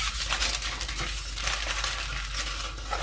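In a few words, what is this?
aluminium foil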